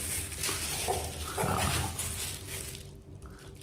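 Plastic bubble wrap crinkling and rustling in the hands as it is pulled off a small toy figure, dying away about three seconds in.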